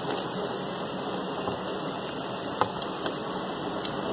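A couple of light clicks, one at the start and one near the three-second mark, as the clock hand is pressed onto the spindle of a quartz wall-clock movement. Behind them is a steady, high, thin tone and a background hiss.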